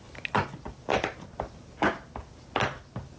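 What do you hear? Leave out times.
Small plastic fidget toys being handled and set down on a hard desk.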